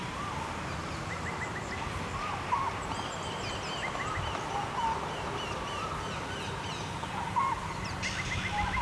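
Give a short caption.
Birds calling.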